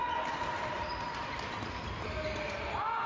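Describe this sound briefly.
Badminton play in a large sports hall: repeated sharp racket strikes on shuttlecocks, with players' voices calling out over the hall's background chatter.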